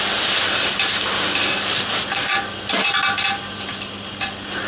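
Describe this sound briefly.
Small scattered metallic clicks and taps of a screwdriver and a tiny countersunk 6BA screw being worked into a hole in a steel band around a copper boiler barrel.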